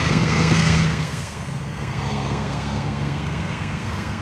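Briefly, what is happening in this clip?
Spirit Airlines Airbus A320-200 jet passing low overhead on final approach.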